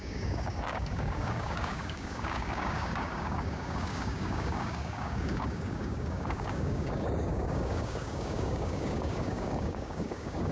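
Strong wind buffeting the microphone aboard a sailing boat under sail, with waves splashing against the hull now and then; the loudest gust or splash comes about seven seconds in.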